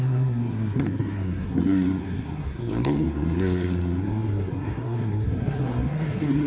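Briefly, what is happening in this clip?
Racing buggy engines revving hard and easing off again and again on a dirt track, the pitch climbing and dropping with each acceleration, gear change and corner.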